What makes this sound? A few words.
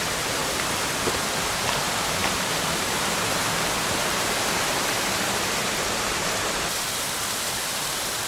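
waterfall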